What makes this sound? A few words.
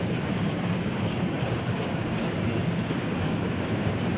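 steam train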